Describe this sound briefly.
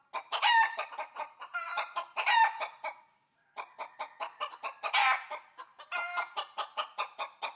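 A hen cackling: runs of quick, short clucks, each ending in a louder squawk, repeated several times with brief pauses.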